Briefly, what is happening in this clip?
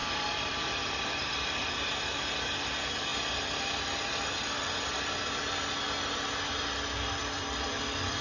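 CNC wood lathe with double-sided cutters running, spinning a wooden blank while the cutters shave it; a steady machine whine over a continuous hiss.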